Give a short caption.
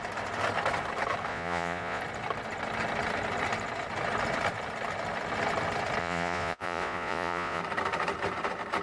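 Homemade jaw rock crusher, driven by an electric motor through a V-belt, running and crushing quartz gold ore: a steady mechanical clatter thick with the crackle of breaking rock.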